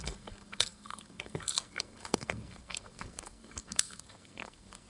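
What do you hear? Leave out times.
Close-miked chewing of French fries dipped in garlic sauce: irregular wet mouth clicks and smacks with some soft crunching. A faint steady hum sits underneath.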